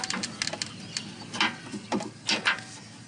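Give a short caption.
Scattered light clicks and taps of a new brake hose's metal end fitting knocking against the front suspension as it is worked into place.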